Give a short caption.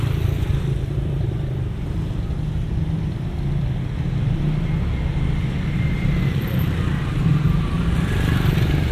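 Steady low rumble of a distant electric commuter train and road traffic, with motorbikes passing close by now and then.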